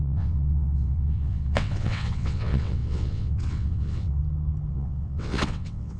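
A hard plastic battery case being slid off a lithium cell pack, knocking and scraping: a sharp knock about one and a half seconds in, a couple of seconds of scraping and rustling, then another knock about five seconds in. A steady low hum lies underneath.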